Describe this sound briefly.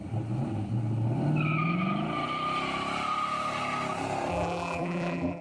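1966 Plymouth Belvedere Satellite's V8 engine revving and accelerating, its pitch climbing and dropping through the gears.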